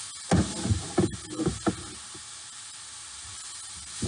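Ground sirloin sizzling with a steady hiss in a hot skillet while a spatula stirs it, knocking against the pan in a quick cluster over the first two seconds and once more near the end.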